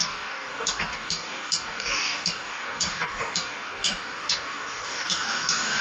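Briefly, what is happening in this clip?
Computer mouse buttons clicking.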